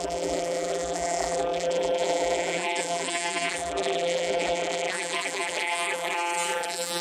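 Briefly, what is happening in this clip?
Two-stroke gas engine of an HPI Baja 5B 1/5-scale RC buggy (ported GP290 with reed case and TGN race pipe) revving hard and falling back again and again as it is driven, its pitch sweeping up and down.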